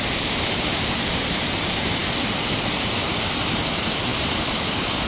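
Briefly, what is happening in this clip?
Mountain stream rushing over rocks in a steady roar of water.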